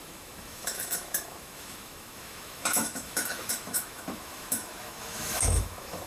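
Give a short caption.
Small metallic clicks and clinks of steel pins being handled and fitted by hand into a Spank Spoon aluminium flat pedal, in scattered little clusters.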